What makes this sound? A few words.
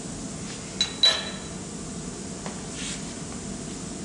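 metal clink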